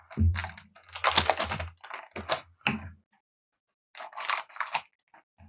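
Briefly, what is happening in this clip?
Trading card booster pack wrapper torn open and crinkled by hand, with cards handled: a run of short, irregular ripping and crackling sounds.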